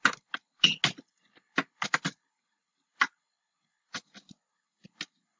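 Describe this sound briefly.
Computer keyboard being typed on: irregular key clicks, single taps and short bursts with pauses between them.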